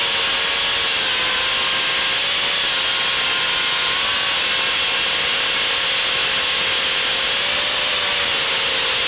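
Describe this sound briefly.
Brushless motors and propellers of an FPV quadcopter in flight, recorded by its onboard camera: a steady whine whose pitch wavers up and down with the throttle, over a constant hiss.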